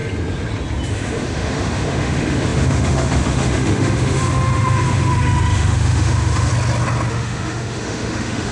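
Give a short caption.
Double-stack intermodal freight train rolling past.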